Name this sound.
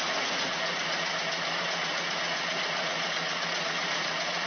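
metal lathe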